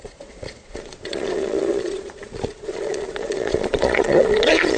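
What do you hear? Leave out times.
Muffled underwater water sounds.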